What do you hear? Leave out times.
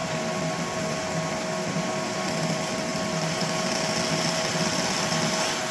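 ComMarker B4 galvo fiber laser engraving a picture onto a black metal card: a steady buzzing hiss with a constant mid-pitched whine as the beam scans line by line.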